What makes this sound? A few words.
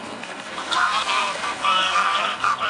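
goose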